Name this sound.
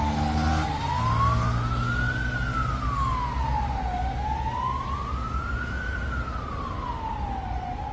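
siren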